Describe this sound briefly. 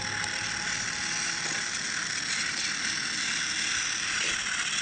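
Battery-powered Plarail toy train motors whirring steadily, with a light plastic gear rattle, as a toy engine pulls its coaches along the track.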